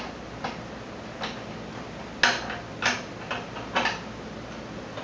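An L-shaped wrench clicking against the metal bolts of a screen printing press's palette as they are tightened: a string of separate metallic ticks at an uneven pace, the loudest about two and a half seconds in.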